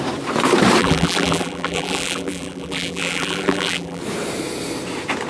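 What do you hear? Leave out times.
Handling of a cardboard box and loose papers.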